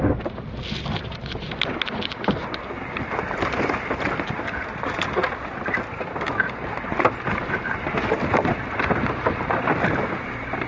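A car crawling along a muddy forest track over logs and brush: a dense crackle of twigs and branches snapping and scraping along the body and tyres, with wet mud spattering, over a low engine rumble.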